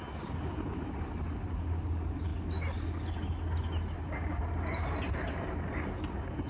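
Low, steady rumble of a passing vehicle that swells through the middle and eases off, with a few faint bird chirps over it.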